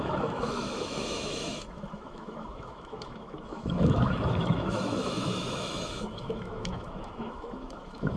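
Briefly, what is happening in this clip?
Scuba diver breathing through a regulator underwater.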